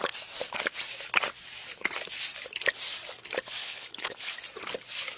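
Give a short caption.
Two golden retriever puppies licking the underside of a glass tabletop.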